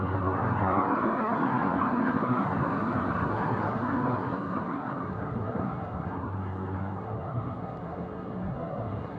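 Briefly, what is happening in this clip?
City street traffic going by: a steady hum of engines and tyres.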